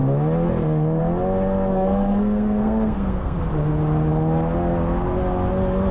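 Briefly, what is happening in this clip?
Volkswagen Mk7 GTI's turbocharged 2.0-litre four-cylinder, heard from inside the cabin, accelerating hard through the gears.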